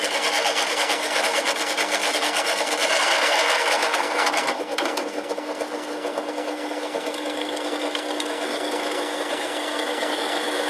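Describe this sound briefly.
Drill press driven by a 380 V three-phase induction motor wired in delta on 220 V single phase without a capacitor.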